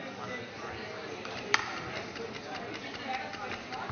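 Indistinct murmur of voices in a large room, with one sharp click a little under two seconds in.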